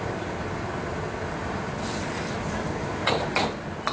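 Steady background noise of a busy street-food stall, with a sharp knock at the start and three more quick knocks about three seconds in.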